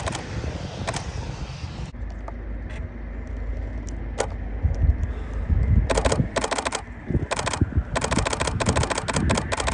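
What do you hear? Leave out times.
DSLR camera shutter firing in rapid bursts close to the microphone, as continuous high-speed shooting, in several separate runs.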